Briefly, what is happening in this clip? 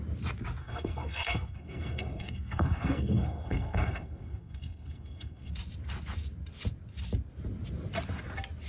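Metal hand-tool parts of a PVC cutter being handled and fitted together on a workbench: scattered light clicks and knocks.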